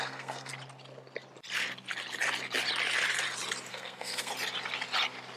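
Cucumber leaves and vines rustling and crunching in irregular bursts as a hand pushes through the plant to pull cucumbers off.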